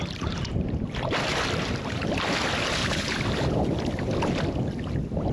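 Sea water splashing and sloshing close by as a person swims on his back, in several louder surges over a constant rumble of wind on the microphone.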